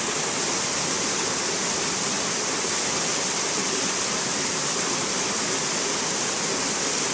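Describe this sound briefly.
Rocky stream cascading over boulders: a steady, unbroken rush of water.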